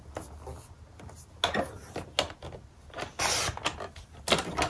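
Light rustles and taps as a strip of card is slid into place on a paper trimmer, then the trimmer's blade slider is gripped and run along to cut it, with a cluster of small clicks near the end.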